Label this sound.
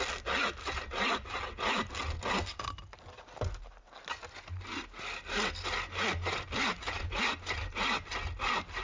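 bow saw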